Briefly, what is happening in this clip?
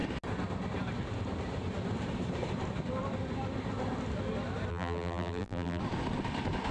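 Passenger train running at speed, heard from inside a carriage: a loud, continuous rumble with wheels clacking over the rails.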